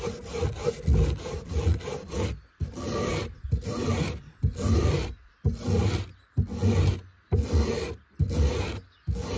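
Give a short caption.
Steel wire brush scrubbing rust off a grass-shear blade on a wooden board.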